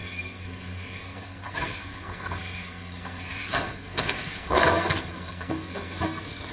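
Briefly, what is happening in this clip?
Komatsu hydraulic crawler excavator working rock: the diesel engine runs steadily while the steel bucket scrapes and clatters among large boulders.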